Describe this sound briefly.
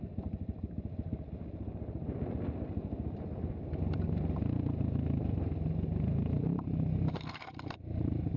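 Dirt bike engine running under way, its revs rising and falling with the throttle.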